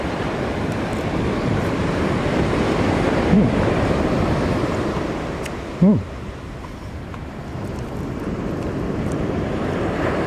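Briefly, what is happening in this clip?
Ocean surf breaking on a sandy beach.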